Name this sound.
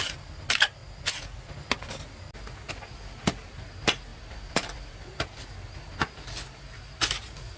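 tool strikes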